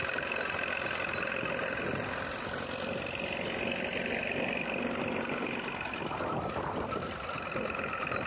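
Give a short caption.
Caterpillar D4 crawler tractor's diesel engine running as it passes, with steady high-pitched whining tones over the engine note.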